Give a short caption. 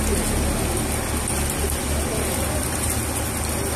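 Steady rain falling on wet concrete ground.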